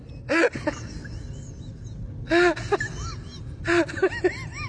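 A pet's short rising-and-falling cries, several in a row with a quick run of them near the end.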